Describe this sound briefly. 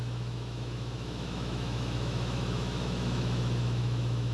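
Beech 18's twin radial piston engines and propellers droning steadily in cruise, heard from inside the cockpit as a deep even hum.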